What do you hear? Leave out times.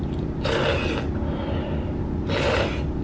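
A person slurping long noodles from a bowl of jjamppong (spicy Korean seafood noodle soup).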